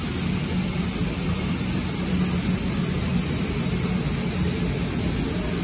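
Steady low mechanical rumble with a faint hum: the background drone of a large industrial shop floor.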